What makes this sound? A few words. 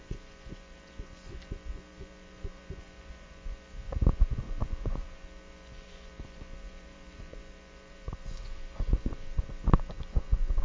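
microphone handling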